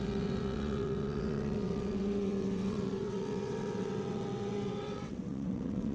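Woodmaster 725 planer with a helical cutterhead running and planing a black cherry slab: a loud, steady machine whine. About three quarters of the way through, the high cutting whine drops away as the board clears the cutterhead, and the machine keeps running.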